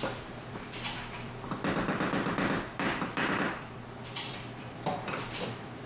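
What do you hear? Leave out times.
A utensil scraping and tapping against a pot while cooked rice is fluffed: a few scattered clinks.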